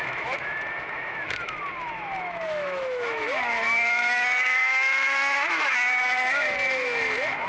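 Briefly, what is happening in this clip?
Police car siren wailing, heard from inside the car.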